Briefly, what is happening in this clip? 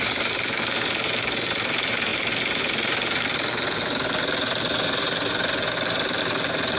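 Helicopter hovering overhead, its rotor and engine noise steady and heard through a device's small speaker.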